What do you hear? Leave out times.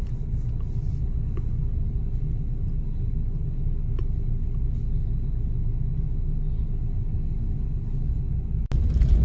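Car driving slowly, heard from inside the cabin.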